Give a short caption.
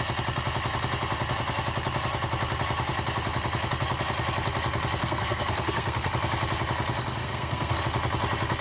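Mini milling machine running a homemade single-tooth carbide fly cutter through a face cut on a metal block, with a loud, rapid, even chatter as the one tooth strikes the work on every turn. The tooth has had its relief ground back so that it cuts cleanly instead of rubbing.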